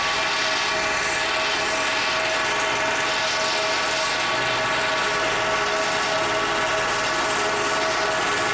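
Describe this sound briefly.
Pneumatic air hammer driving a tube-beading tool against the steel fire-tube ends in a steam locomotive boiler's tube sheet, hammering steadily without a break. It is beading the tube ends, rolling them over so they stay the tube sheet.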